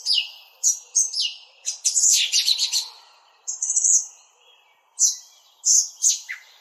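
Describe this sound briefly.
Several songbirds chirping and calling in quick, short, high notes and trills.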